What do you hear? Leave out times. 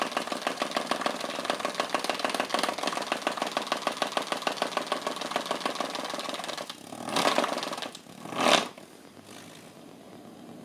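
Small ball-shaped electric desk fan running.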